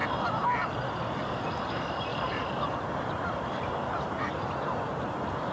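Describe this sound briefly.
Waterfowl calling on open water: a steady mix of short duck calls and honks throughout.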